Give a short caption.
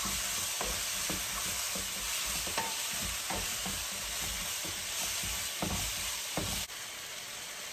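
Chicken wings frying in hot oil in a stainless skillet on a high gas flame: a steady sizzle, the skin crisping, with scattered knocks of a spatula stirring.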